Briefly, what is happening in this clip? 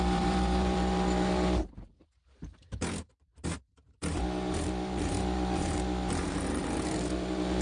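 Pneumatic air hammer chiseling the copper windings out of an electric motor stator clamped in a steel vise, with the air compressor running; loud and steady.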